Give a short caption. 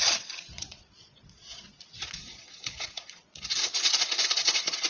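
Hand mixing flour into a wet cake batter in a plastic bowl.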